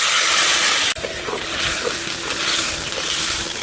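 Boiled vegetables and their cooking water poured into a wok of hot oil and fried spice paste, hissing and sizzling loudly. About a second in the hiss cuts off suddenly, leaving a softer sizzle with a steel spatula stirring the curry in the wok.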